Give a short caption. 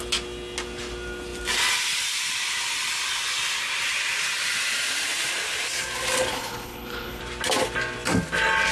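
Polystyrene foam rubbing and sliding across a plywood board under the hands, a rough hiss.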